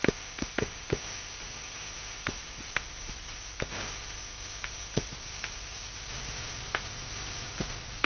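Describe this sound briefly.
Footsteps on a dirt forest trail.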